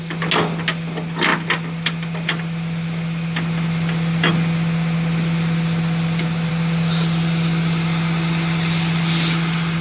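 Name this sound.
tow truck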